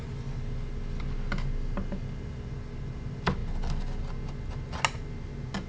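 Butcher's knife cutting through a side of pork along a score line, separating the loin from the belly. A few light, irregular clicks and taps come as the blade meets rib bone and the plastic cutting board, over a steady low hum.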